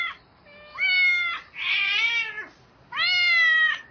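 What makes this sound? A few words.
cat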